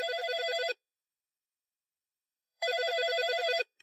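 Telephone ringing twice, signalling an incoming call. Each ring is a warbling tone about a second long, and the rings are nearly two seconds apart.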